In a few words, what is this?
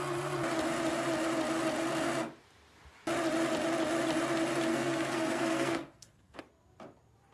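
sewing machine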